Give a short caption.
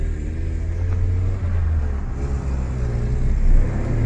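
Car engine and road noise heard from inside the cabin while the car drives and picks up speed, with a low rumble and an engine note that climbs, drops back and climbs again.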